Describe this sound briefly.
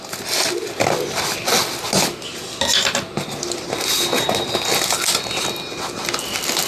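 Brown paper parcel wrapping being torn open by hand: the paper crinkles and rips in irregular short bursts.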